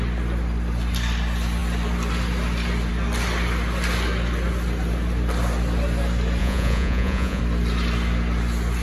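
Hockey rink ambience: a steady low mechanical hum with a faint background of voices, broken by a few light clacks.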